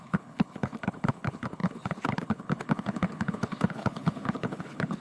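Two basketballs dribbled at once on concrete, one bounced in place while the other is moved around: a quick, even run of bounces, several a second.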